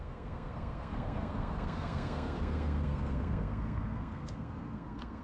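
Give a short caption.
A car passing by.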